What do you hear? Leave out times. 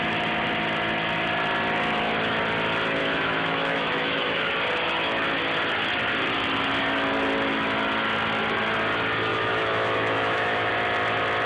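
Air compressor running steadily under load, its motor hum wavering slightly in pitch, together with the continuous hiss of a paint spray gun spraying polyurethane (PU) paint.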